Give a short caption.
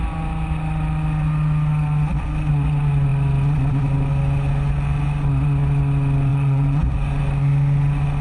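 125cc superkart two-stroke engine at full racing speed, heard onboard, its pitch climbing and dropping with throttle and gear changes.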